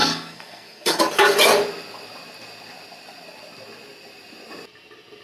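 Metal cookware clinking: a spoon knocked against the pan three times in quick succession, then a second flurry of clatter about half a second in as the pan is covered with its aluminium lid. After that only a faint steady hiss, which cuts off abruptly about four seconds in.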